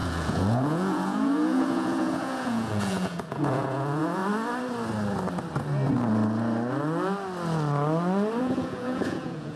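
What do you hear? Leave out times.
Rear-wheel-drive rally car engines being driven hard on a stage, the revs climbing and dropping over and over with throttle and gear changes.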